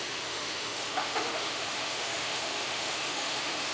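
Diced squash and chicken frying in curry paste in a pot: a steady sizzle, with one short knock about a second in.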